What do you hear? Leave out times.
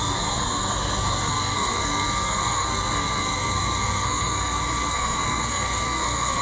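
Homemade diode laser engraver running a rotary engraving job: a steady hum with several high whining tones from its stepper motors, including the Nema 17 driving the turntable, and the laser module's cooling fan.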